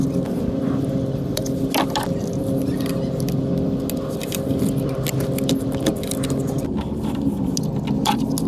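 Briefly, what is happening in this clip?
Plastic pipe fittings and a hose barb being handled and snapped onto a small 12 V fountain pump, giving a few sharp clicks and light rattles.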